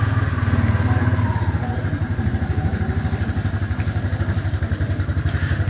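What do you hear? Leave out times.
An engine running steadily, with a fast, even low throb.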